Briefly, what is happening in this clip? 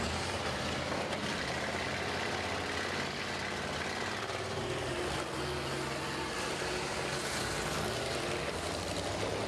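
Several school bus engines running and revving.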